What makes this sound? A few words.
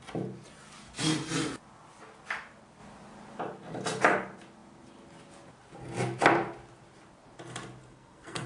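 cordless drill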